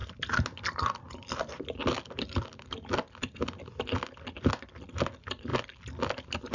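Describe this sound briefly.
Close-miked chewing of raw warty sea squirt: a dense, irregular run of mouth clicks and crackles.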